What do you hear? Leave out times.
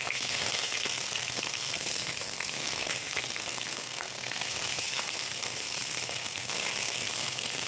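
Pieces of fish fillet sizzling in hot oil in a frying pan as they are laid in one by one.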